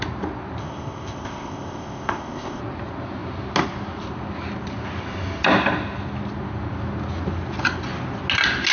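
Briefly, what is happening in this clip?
Parts of an electric wet sander knocking and clicking against each other and the bench as they are handled and fitted by hand.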